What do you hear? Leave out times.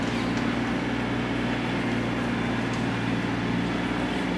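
A steady low mechanical hum at an unchanging pitch, over a faint even background hiss.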